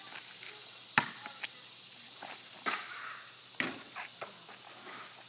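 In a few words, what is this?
basketball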